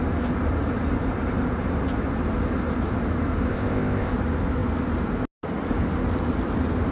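Steady cabin noise of an Airbus A380 in flight after take-off: a constant rush of engine and airflow noise with a low hum. It drops out for an instant about five seconds in.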